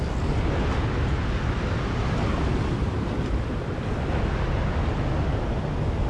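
Steady wind rumbling on the microphone over open salt water lapping and washing around the wader.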